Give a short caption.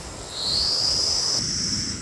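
An insect calling in an even, repeated phrase.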